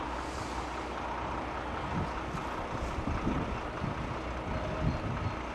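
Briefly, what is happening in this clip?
Gusts of wind buffeting the microphone over the steady, distant running of an electric freight train approaching on the line.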